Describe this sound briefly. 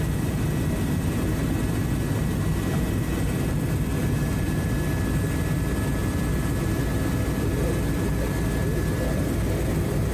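Tour helicopter in steady cruise, heard from inside the cabin: a constant low rumble of engine and rotor, unchanging throughout.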